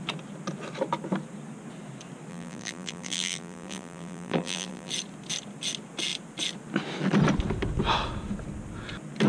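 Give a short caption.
Quarter-inch drive ratchet clicking in short runs as small bolts are loosened, among clicks and knocks of plastic intake parts and connectors being handled.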